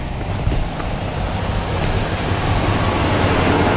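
Steady low rumble of nearby vehicles, growing a little louder toward the end, with faint footsteps on asphalt.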